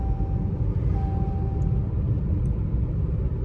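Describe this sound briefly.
Steady road and engine rumble inside a moving car's cabin.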